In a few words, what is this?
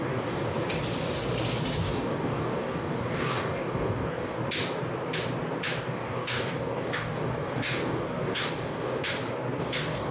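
clinks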